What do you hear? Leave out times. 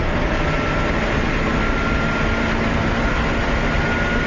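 A race car's engine at speed, heard from inside the cabin over loud road and wind noise: a loud, steady drone whose pitch steps and glides a few times as the car slows for a corner and accelerates again.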